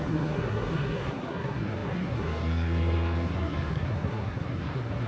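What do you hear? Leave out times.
Dense street traffic heard while riding along in it: the steady running of many motorbike and scooter engines around, with road noise.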